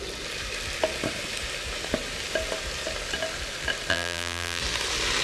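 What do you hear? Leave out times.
Chopped onion sizzling as it fries in hot bacon fat in a frying pan, stirred with a slotted spatula that scrapes and taps the pan.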